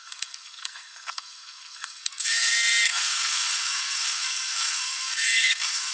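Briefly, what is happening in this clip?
Parkside Performance cordless angle grinder, refitted with a new BLDC motor controller, cutting through the steel flight of a boiler feed auger with a cut-off disc. It makes a steady high whine with grinding hiss. Two short cuts come first.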